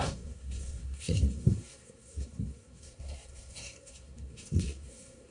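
Flour tipped from a plastic measuring cup into a glass mixing bowl: a sharp knock at the start, then a few dull thumps and faint rustling of the powder as the cup is handled over the bowl.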